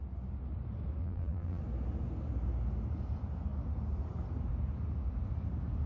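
Steady, loud low rumble of road traffic by a highway roadside, with no single vehicle standing out.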